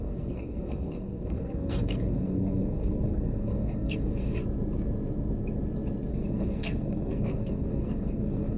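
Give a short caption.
Close-up chewing and biting of takeout General Tso's chicken, with scattered sharp clicks of a plastic fork on a foam container, over a steady low hum inside the car cabin.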